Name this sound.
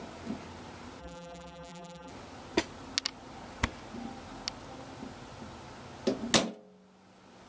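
handling noise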